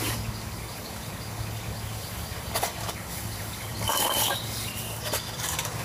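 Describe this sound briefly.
A few light clinks and handling sounds from a steel canteen cup and its lid.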